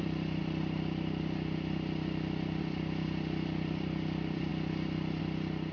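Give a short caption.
An engine running steadily at a constant speed.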